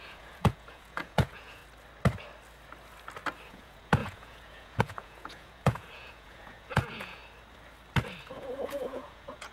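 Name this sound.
fruit chopping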